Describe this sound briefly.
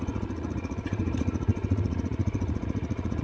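Dirt bike engine running at a low, steady speed.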